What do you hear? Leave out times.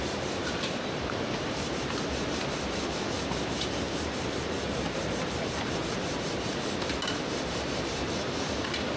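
Pots and metal dishes scrubbed by hand in basins: a steady rubbing, scrubbing noise with a few sharp clinks of metal.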